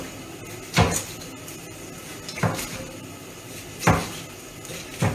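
Small kitchen knife slicing an artichoke thinly on a wooden cutting board: five short, sharp knocks of the blade against the board, spaced about a second or more apart.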